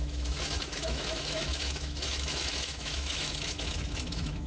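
Plastic bag of dry cake mix crinkling and rustling as the mix is shaken out of it into a mixing bowl, over a steady low hum.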